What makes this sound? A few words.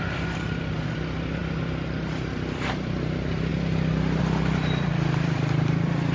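vehicle engine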